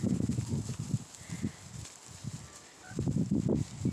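Sheep grazing right by the microphone: irregular low scuffing and tearing as they crop grass, in a cluster at the start and a louder one near the end.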